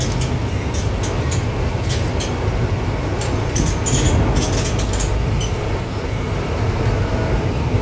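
Upper deck of a London double-decker bus under way: a steady low rumble from the engine and road, with frequent light clicks and rattles.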